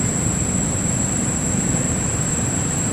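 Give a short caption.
Steady outdoor background noise: a low rumble under a constant high-pitched whine, with no distinct calls or knocks.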